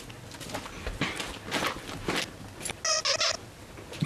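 Dog toys faintly shuffled and handled, then a squeaky dog toy squeaks briefly about three seconds in.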